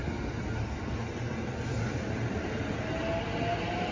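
JR E233-series electric commuter train pulling out of the station, its wheels rumbling steadily on the rails. From about three seconds in, a faint rising motor whine joins as it gathers speed.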